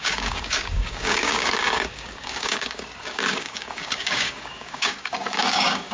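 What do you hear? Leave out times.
A shovel scraping and chipping at a crusted, icy snow pile: several rasping scrapes with sharp clinks and knocks as the blade strikes the ice.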